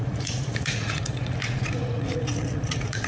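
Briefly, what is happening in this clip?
Fishing-lure retail packaging of plastic and cardboard being handled and pulled open by hand: scattered crinkles and sharp clicks.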